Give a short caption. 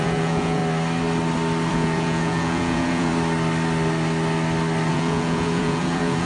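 Boat's engine running steadily at speed, a loud, even drone over the rush of water along the hull.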